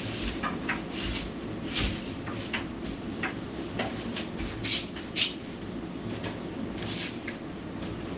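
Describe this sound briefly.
Irregular knocks, clicks and short scraping noises of household items being handled and set down during kitchen cleaning, over a steady low hum.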